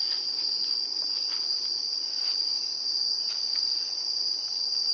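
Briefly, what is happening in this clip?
Steady, high-pitched shrill of night insects in the forest, an unbroken drone with a few faint rustles under it.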